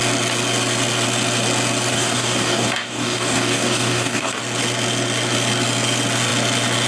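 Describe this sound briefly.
Drill press running steadily with a constant motor hum while a 3/8-inch brad-point bit bores through holes in a wooden board. The sound breaks off very briefly a few times.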